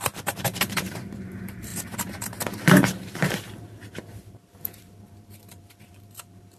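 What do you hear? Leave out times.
Scissors cutting through suede leather: a long run of quick snips and rasping cuts along a traced outline.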